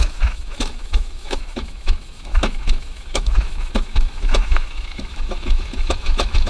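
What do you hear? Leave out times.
Summer toboggan sled running fast down a stainless-steel alpine-slide trough without braking.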